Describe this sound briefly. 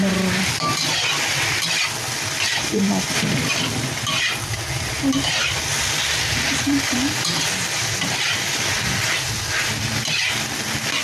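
Chicken, carrot, celery and enoki mushrooms sizzling in a hot wok while a metal spatula stirs and scrapes them.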